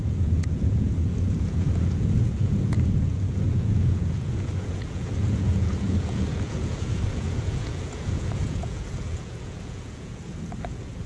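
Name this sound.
thunderstorm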